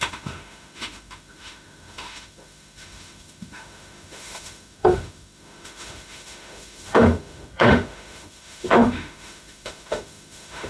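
Kitchen-table handling noises: a few sharp knocks and thuds, the loudest three close together about six and a half to eight and a half seconds in, with faint small clicks between.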